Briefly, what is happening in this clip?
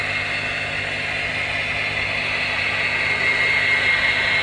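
Model train running on layout track: a Union Pacific model diesel and its freight cars make a steady rolling rattle and motor whine.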